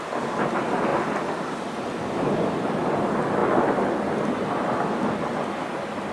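Thunder from a thunderstorm: a long rumble that swells about half a second in, peaks around three and a half seconds in, then eases slightly.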